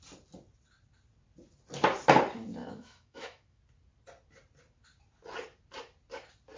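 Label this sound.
voice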